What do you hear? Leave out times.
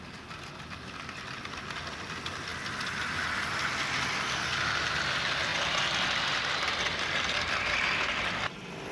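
00 gauge model train running on its track.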